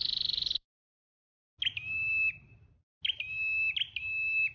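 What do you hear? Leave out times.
Ashy tailorbird calling.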